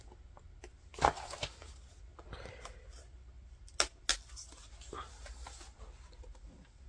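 Fingers and a thumbnail working the thick cardboard lift-the-flap page of a board book: sharp clicks and scrapes of card, loudest about a second in and twice about four seconds in, with light rustling between.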